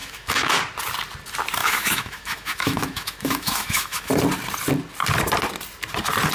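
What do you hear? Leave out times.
Cardboard box and paper sheets being handled on a wooden table: an irregular run of thunks, rustles and scrapes as the box is opened and the instruction sheets and printed card sheets are taken out and laid down.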